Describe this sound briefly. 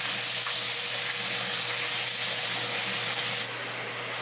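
Beef short ribs searing in hot oil in a cast iron skillet, a steady loud sizzle. The oil is smoking, likely too hot for this oil.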